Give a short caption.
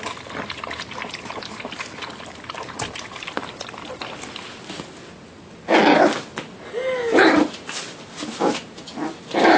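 Yorkshire Terrier puppies lapping and smacking at a shared food dish, a dense run of small wet clicks.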